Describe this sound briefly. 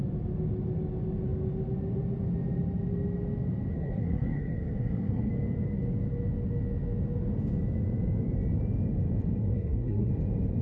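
Airbus A320 jet engines heard from inside the passenger cabin, spooling up.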